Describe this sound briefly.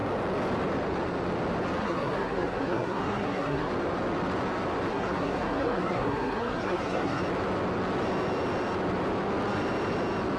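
A model airplane's motor and propeller running steadily in flight, heard as loud wind rush on the onboard camera.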